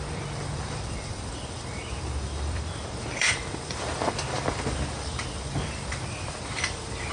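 Bullet mold being worked by hand: one sharp metallic click about three seconds in, then a few lighter clicks and taps as the mold and its freshly lubed sprue plate are handled.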